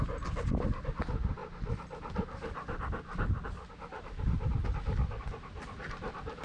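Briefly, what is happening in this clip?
A dog panting fast and close to a GoPro it is wearing, with low knocks and rubbing from the camera moving on the dog.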